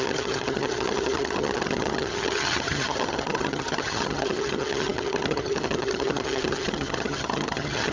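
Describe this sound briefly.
Aerial fireworks shells bursting in rapid, continuous succession, a dense barrage of bangs.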